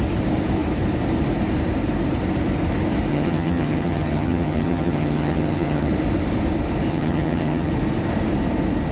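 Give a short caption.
Steady roar inside an Airbus A320-232 cabin on final approach, with the IAE V2500 turbofan engine and rushing airflow heard from a window seat beside the engine.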